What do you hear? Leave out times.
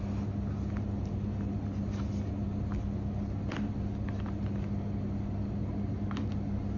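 Light taps and clicks of small items being set down and moved on a tabletop, about seven in all.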